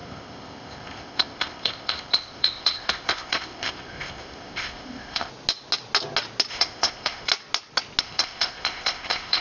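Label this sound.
flintknapping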